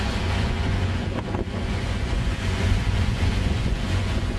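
Steady rumble of a car's engine and road noise heard from inside the moving car, with wind buffeting the microphone.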